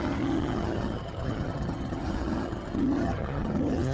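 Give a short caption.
Dirt bike engine working hard in deep mud, its note wavering.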